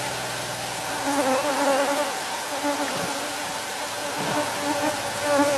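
An insect buzzing in short spells, a droning hum that wavers in pitch and comes and goes several times.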